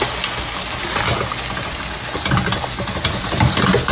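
A spoon stirring callaloo in a cooking pot: scattered scraping and clacking against the pot, busier in the second half, with a sharp knock about three and a half seconds in.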